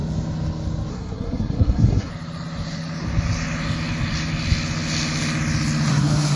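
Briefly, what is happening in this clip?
Moki 250 five-cylinder radial engine of a giant-scale RC Grumman Wildcat running steadily in flight, swelling and fading as the plane flies passes.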